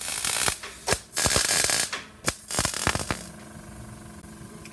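Handheld plasma cutter cutting into a metal beer keg: the arc gives loud hissing in three or four bursts with sharp cracks between them. It stops a little over two and a half seconds in, leaving a quieter steady hum.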